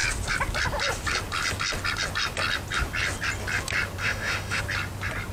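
Penned ducks quacking faintly in a fast, steady run of short calls, about four a second.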